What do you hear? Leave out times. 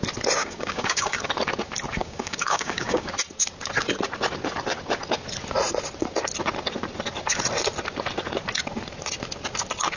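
Close-up chewing and crunching of fried crab sticks, with irregular crisp clicks and scrapes.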